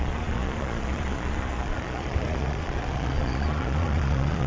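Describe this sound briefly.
A large diesel engine running close by, its low rumble getting louder.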